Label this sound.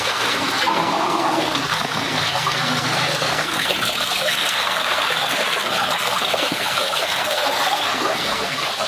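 river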